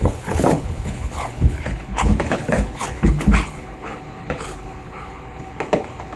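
Golden retriever panting and chewing at a cardboard tissue box, with crackling of the box and a few thumps, busiest in the first few seconds.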